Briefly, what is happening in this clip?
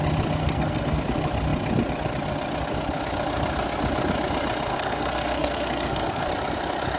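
1992 JCB 214 backhoe loader's diesel engine idling steadily, with a few sharp clicks.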